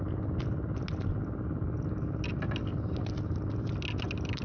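Sharp clicks and scraping taps of a catch and tackle being handled in a wooden boat: one loud click about a second in, another a little past three seconds, and a quick run of clicks near the end, over a steady low rumble.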